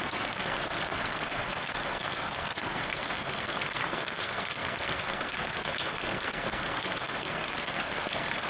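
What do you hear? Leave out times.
Steady rain falling.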